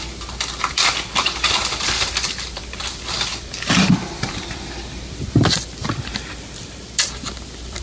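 Intermittent crinkling and rustling with a few sharp clicks, the loudest about a second in, at four seconds and near seven seconds: trading cards and plastic card sleeves being handled.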